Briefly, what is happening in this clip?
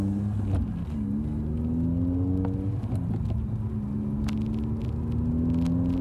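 Honda Type R's i-VTEC four-cylinder engine and exhaust under hard acceleration, heard from inside the cabin.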